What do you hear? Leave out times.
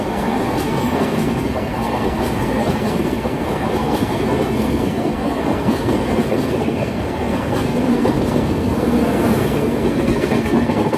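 Rake of LHB passenger coaches passing close by at speed: a loud, steady rolling rumble of steel wheels on the rails with a clickety-clack from the rail joints.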